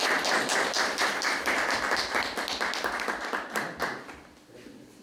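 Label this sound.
applause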